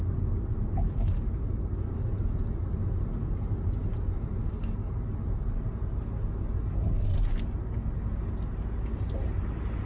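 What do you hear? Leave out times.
Steady low road and engine rumble heard inside a Kia Seltos cabin while driving.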